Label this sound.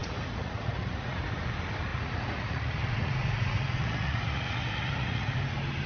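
car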